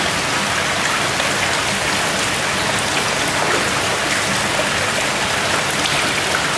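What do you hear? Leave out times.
Water pouring from an inflow pipe into a concrete koi tank: a steady splashing rush.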